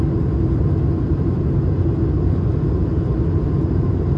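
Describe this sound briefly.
Steady cabin noise inside an Airbus A220 in flight: an even, unbroken rumble of airflow and its Pratt & Whitney PW1500G geared turbofan engines, with a faint steady hum over it.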